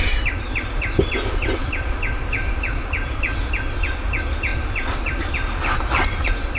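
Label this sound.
animal chirp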